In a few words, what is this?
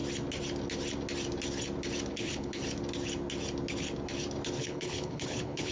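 knife sharpening steel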